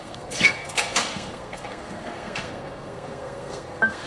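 Hot Damascus steel billet handled at the anvil: a few scattered metal clanks, one with a short ring. About four seconds in, the first strokes of scraping the scale off the billet begin.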